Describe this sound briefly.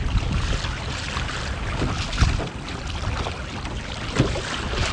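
Sea water splashing and lapping against a kayak's hull, with wind rumbling on the microphone.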